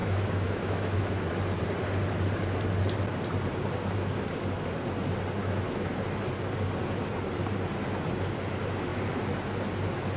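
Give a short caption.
Steady hiss of rain, with a low, even hum underneath from the boat's engine and a few faint ticks.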